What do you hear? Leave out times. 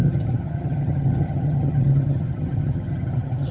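A motor vehicle running, a steady low drone of engine and road noise.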